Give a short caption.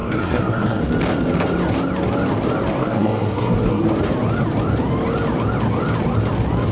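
Police car siren sounding over engine and road noise.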